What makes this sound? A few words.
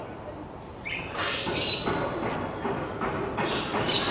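bird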